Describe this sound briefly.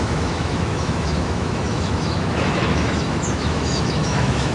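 Steady outdoor street ambience: a low, even hum of distant traffic with faint, scattered bird chirps.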